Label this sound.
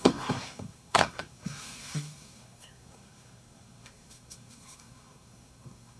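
turntable handling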